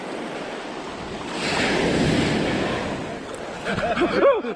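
Small surf wave washing up over the sand, swelling to its loudest about two seconds in and then easing off.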